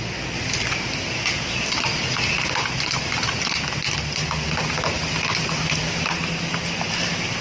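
Metal spoon clicking and tapping against a thin plastic container as an egg is beaten, in quick irregular strokes starting about one and a half seconds in.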